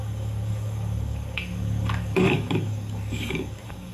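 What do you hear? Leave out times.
Handling knocks from a plastic USB portable blender on a kitchen countertop.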